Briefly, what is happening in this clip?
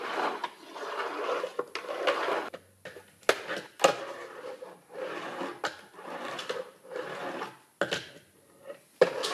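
Fingerboard riding a wooden mini half-pipe: its small wheels rolling up and down the plywood in repeated runs, broken by frequent sharp wooden clacks as the board hits and lands on the ramp.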